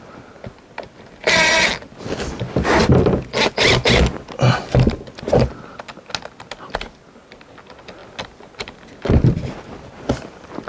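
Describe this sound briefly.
Cordless impact driver driving screws through a new 2x4 into the roof truss and plywood, in several short runs of the motor.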